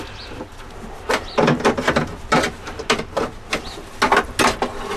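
Hard plastic cover of a diesel heater being handled and lifted off, giving a series of separate clicks and knocks with light rubbing between them.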